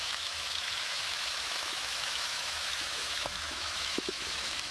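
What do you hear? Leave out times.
Food frying in hot oil: a steady, loud sizzle with small pops and crackles scattered through it.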